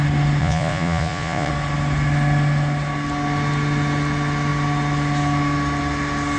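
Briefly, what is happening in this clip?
A heavy vehicle's engine idling.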